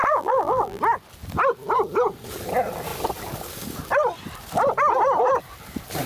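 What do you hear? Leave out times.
Laika hunting dogs barking at a badger in quick runs of sharp, high barks with short pauses between them, the excited bay of dogs holding quarry.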